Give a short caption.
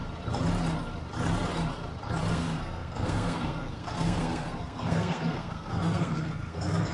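Ford 600 tractor's four-cylinder gasoline engine idling steadily with a regular pulsing beat, running on a newly fitted aftermarket carburetor.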